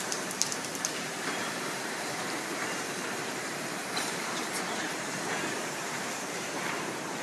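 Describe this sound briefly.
Large semi-automatic horizontal stator coil winding machine running, its winding tooling turning.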